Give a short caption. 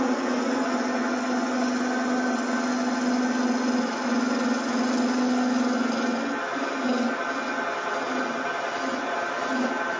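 Wood lathe spinning a wooden cylinder while a hand-held turning chisel cuts it down, a steady dense scraping and hissing of the tool on the wood.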